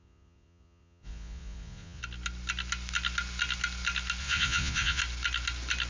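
A low steady hum comes in, then rapid, even clicking sets in at about five clicks a second and carries on over the hum.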